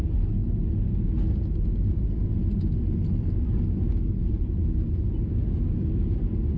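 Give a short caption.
Cabin noise of a Boeing 737-800 rolling out on the runway after touchdown, heard from a window seat over the wing: a steady, loud low rumble from the wheels, airframe and CFM56 engines.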